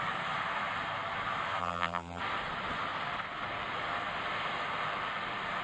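Sikorsky S-61N rescue helicopter on the ground, its twin turbine engines and main rotor running steadily, loud and even, while it waits to lift off.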